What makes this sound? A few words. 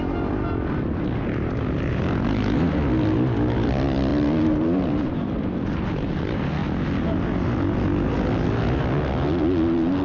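motorcycle engine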